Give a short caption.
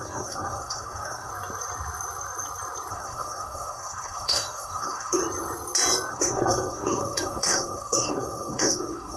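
Lightly boiled green peas frying gently in oil and butter in a metal kadhai.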